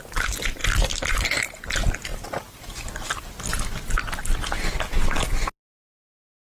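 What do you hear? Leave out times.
A dog chewing and biting raw meat, a dense, irregular run of wet smacks and clicks close to the microphone with short pauses.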